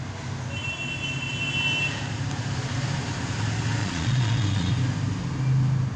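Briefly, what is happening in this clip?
Steady low mechanical hum over a faint background noise, with a few brief, faint high-pitched tones.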